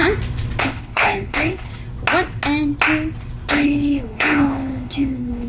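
Hand claps beating out a rhythm in 3/4 time, a series of sharp claps with a woman counting the beats aloud ("one, two and three") over them; the last counts are drawn out longer near the end.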